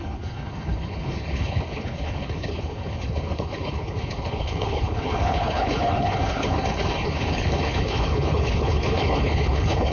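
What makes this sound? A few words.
train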